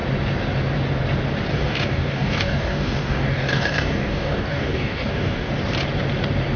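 Steady low rumble of distant traffic, with a few sharp clicks and a short call of four quick high notes about three and a half seconds in.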